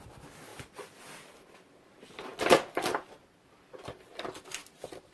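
Handling noise of a plastic stencil and cardstock being pressed flat and fixed down with washi tape by hand: scattered light rustles and taps, with one louder rustle about two and a half seconds in.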